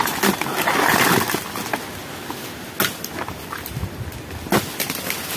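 Pole-mounted sickle hooking and cutting at an oil palm's fronds: a few sharp clicks and knocks, with a louder rustling swish about half a second in.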